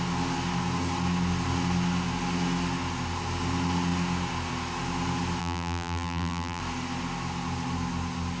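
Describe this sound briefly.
Pipe organ (Wolff & Associés, opus 24) holding several sustained low tones that beat against one another in a quick, even throb. Under them runs a steady buzzing hiss from amplified percussion vibrating in sympathy with the organ.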